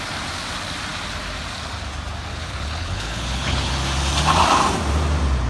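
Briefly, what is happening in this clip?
A white panel van passes close by on a wet road.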